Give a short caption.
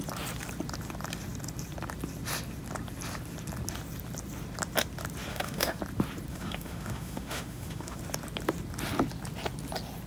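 Calico mother cat licking and chewing at her newborn kitten.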